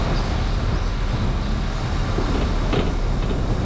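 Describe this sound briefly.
Car driving slowly on a paved road.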